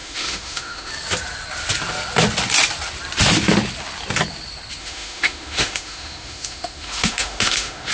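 Rustling and crackling in dry leaf litter with several sharp knocks as jackfruit are handled and moved on the ground. The loudest knocks come about two and a half and three and a half seconds in, and a longer rustle follows near the end.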